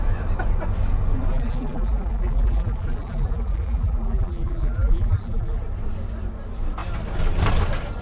Agn s at work Les Taillés RadioFreeRobots